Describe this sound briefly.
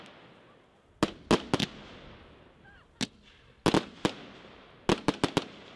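Fireworks cake (Royal Fireworks Royal Elements, a 4×25-shot compound) firing.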